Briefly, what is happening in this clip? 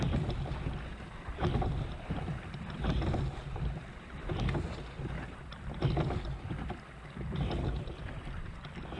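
Oars working in their oarlocks as two men row a boat together.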